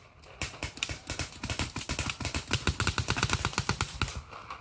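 Adrenalin Featherlite Angel LCD paintball marker firing rapid strings of shots, many sharp pops a second, briefly easing off near the end.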